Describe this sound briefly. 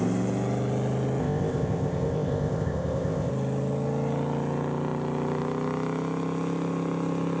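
Toyota Land Cruiser engine revving hard under load while driving through deep sand.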